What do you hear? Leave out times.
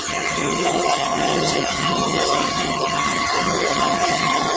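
Cam grinder finish-grinding a main journal of a Viper V10 camshaft: the wheel runs steadily against the turning journal under flowing coolant, a constant whine over a hiss.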